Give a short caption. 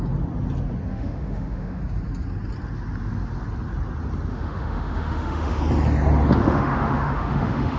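Road traffic passing: cars and a van drive by one after another, tyre and engine noise swelling and fading with each.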